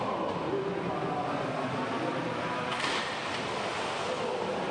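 Steady loud din of a crowded hall, with one sharp knock about three seconds in.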